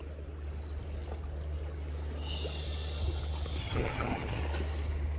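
A steady low hum, with water trickling and hissing from a bigfin reef squid as it is hoisted out of the sea on an egi about two and a half seconds in.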